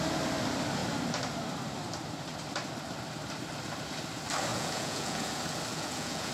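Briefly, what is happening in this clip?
Diesel engines of a concrete mixer truck and a small site dumper running steadily.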